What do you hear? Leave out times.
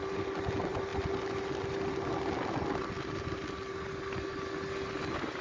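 Outboard motor running steadily with one even engine tone, the small boat's hull knocking on the chop now and then.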